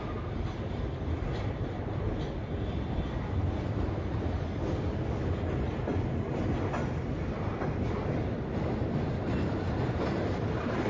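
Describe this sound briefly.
A freight train's double-stack intermodal well cars rolling steadily past close by.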